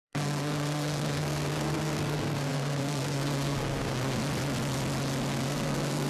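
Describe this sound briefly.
Dirt-track late model race car's V8 engine, heard from inside the cockpit.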